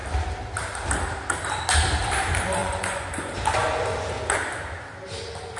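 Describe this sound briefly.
Table tennis rallies: a celluloid-type ball clicking sharply off rubber-faced bats and the table, in bursts of several quick hits, ringing slightly in a large hall.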